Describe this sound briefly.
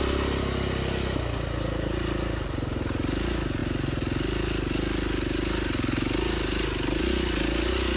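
2009 KTM 530 EXC's single-cylinder four-stroke engine pulling along a trail, revs rising and falling again and again as the rider works the throttle, over a constant rush of wind and riding noise.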